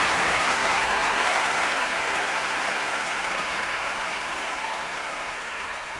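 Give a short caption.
Applause from an audience, a dense even clapping that fades out steadily.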